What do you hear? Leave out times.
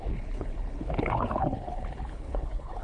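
Muffled water rushing and gurgling around an underwater camera, with a steady low rumble and scattered small clicks.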